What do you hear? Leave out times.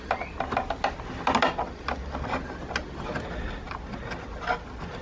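Small ratcheting ring spanner clicking in short irregular runs as a nut is run onto a screen-bracket bolt, with light metal taps.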